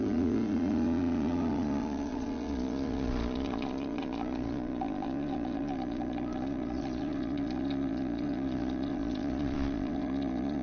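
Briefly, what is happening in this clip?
Nespresso capsule coffee machine brewing an espresso: its pump hums steadily while the coffee runs in a thin stream into a plastic shaker cup over ice.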